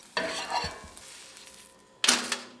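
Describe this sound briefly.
Kitchen sounds of breakfast being made.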